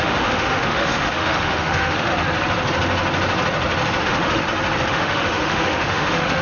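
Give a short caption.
Electric sugarcane roller juicer running with a steady hum, over continuous background chatter of a busy crowd.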